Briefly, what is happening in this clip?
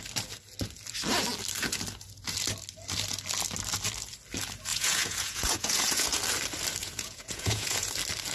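Clear plastic wrapping being pulled off and crumpled while a folding laptop table is unpacked.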